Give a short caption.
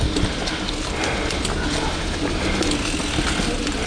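Mountain bike ridden over a dirt singletrack, picked up by a GoPro's built-in microphone: tyres on dirt over a steady low rumble.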